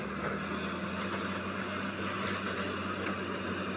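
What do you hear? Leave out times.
Caterpillar D8T bulldozer's diesel engine running steadily under load as the machine works rocky ground with its rear ripper.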